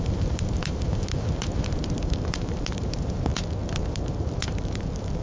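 Hearth fire crackling: irregular sharp pops over a steady low rumble. A whoosh swells up near the end.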